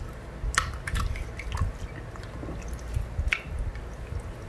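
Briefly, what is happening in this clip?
Wet squelching and small irregular splashes of hands rubbing and squeezing a whole raw chicken in a glass bowl of vinegar and salt water.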